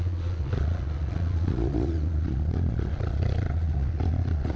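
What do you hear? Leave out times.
Trail motorcycle engine running steadily while riding, its pitch rising and falling in stretches, with occasional knocks.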